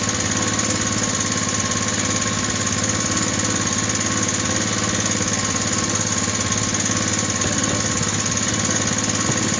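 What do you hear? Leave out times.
Outrigger boat's engine running steadily, at an even pitch with a fast regular beat.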